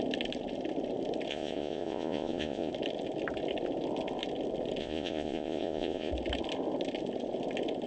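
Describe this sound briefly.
Underwater noise near a pier picked up by a hydrophone.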